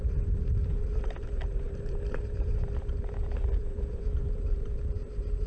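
Xiaomi Mi Scooter Pro 2 electric scooter riding at steady speed: a constant hub-motor whine over low wind and tyre rumble. A few sharp clicks and rattles come about one to two seconds in.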